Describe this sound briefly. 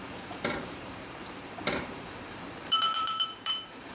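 Kitchen utensils and dishes clinking.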